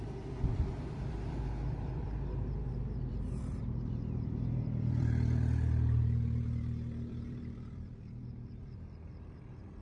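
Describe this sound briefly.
Highway traffic going by close at hand, a steady rumble of engines and tyres.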